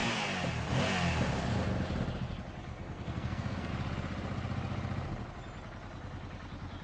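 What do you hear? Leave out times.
Yamaha XT 660R's fuel-injected single-cylinder engine with a freshly replaced fuel pump. After the ignition is switched on.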